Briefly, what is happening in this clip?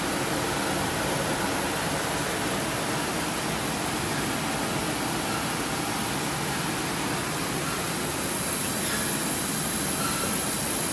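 Laader Berg MaxFoam continuous foam-production line running: a loud, steady machine noise.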